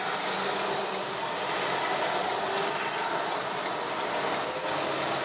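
City street traffic heard from inside a moving car: engine and road noise with a city bus running close alongside, and a brief hiss about two and a half seconds in.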